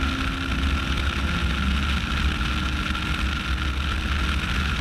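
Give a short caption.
A 1999 Yamaha R1's inline-four engine idling close by.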